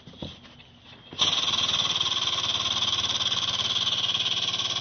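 Air-driven hydraulic pump switched on about one and a half seconds in, then running steadily with a fast, even pulsing and a high hiss. It is pumping oil into a test oil rail whose nicked O-rings leak, so it holds only a couple hundred PSI.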